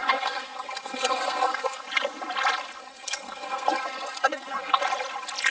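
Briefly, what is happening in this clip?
Kayak paddle dipping and pulling through calm water, with irregular splashes and water trickling off the blades.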